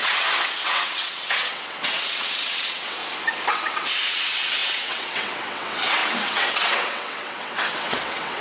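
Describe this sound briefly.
SBS bitumen membrane production line machinery running, with a steady hissing noise and a few short clicks and knocks.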